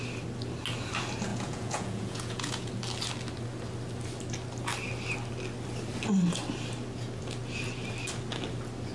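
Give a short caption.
Metal fork clinking and scraping on a ceramic dinner plate in a string of sharp, separate clicks.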